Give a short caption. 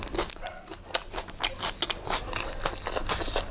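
Close-miked eating sounds from someone chewing rice and curry eaten by hand: wet lip smacks and mouth clicks.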